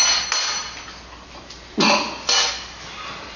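Metal spoons clinking against dishes: two quick clinks, then another pair about two seconds later, with a short ringing edge.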